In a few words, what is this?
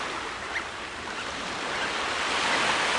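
waves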